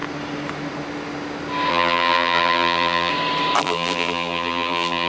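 Ranger RCI-2970N4 radio's speaker: a low steady hum, then about one and a half seconds in, receiver hiss comes up together with one steady high tone that holds, typical of a signal-generator test tone at the start of a receive check.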